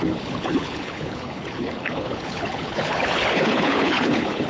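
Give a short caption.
Wind on the microphone and water washing against the hull of a small RIB at sea.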